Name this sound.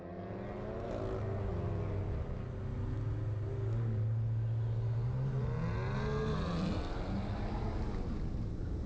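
race car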